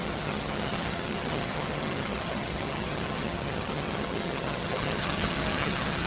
East Lighthouse, Battery Parade, Whitby, UK - east pier ... outgoing tide ...
east pier ... out going tide ... lavalier mics clipped to T bar on fishing landing net pole ... placed over edge of pier ... calls from herring gulls ...
8 March 2019, ~10:00